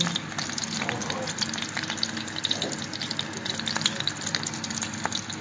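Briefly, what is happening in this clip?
Hot oil sizzling and crackling in a large aluminium kazan under a layer of meatballs, cabbage leaves and fried potato slices.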